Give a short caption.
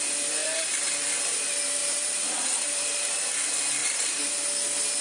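Dyson DC25 upright vacuum cleaner running over carpet: a steady motor whine and rush of air, with its worn brush bar turning.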